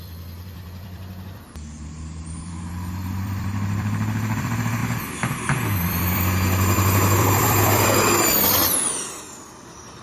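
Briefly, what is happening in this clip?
A truck's Detroit diesel engine under hard acceleration. It pulls up through several gear changes, the engine note dropping at each shift, with a high rising turbo whistle over it.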